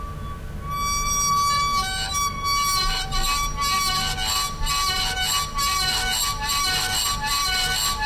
Old plastic ventilator squeaking in a window
An old plastic ventilator ist being opened and closed. You hear the blades spinning from the incoming air.
Recorded in Genoa, Italy.
vent, recording, weird, ventilator, fieldrecording, field-recording, air-conditioning, blowing, noise, conditioning, ventilation, squeeking, squeaking, field, blow, air, fan, wind